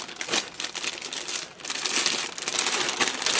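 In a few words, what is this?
plastic bag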